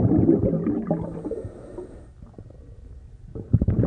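Low, rumbling noise with no clear pitch, fading down about two seconds in and surging back just before the end with a few clicks.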